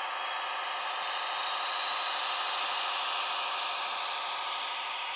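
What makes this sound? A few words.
model train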